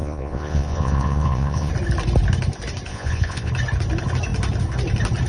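Motorised butterfly-spinning cat toy running: a steady low motor hum, with one short knock about two seconds in.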